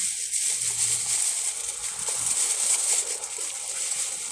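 Plastic bag and paper food wrapper crinkling and rustling as they are handled close to the microphone.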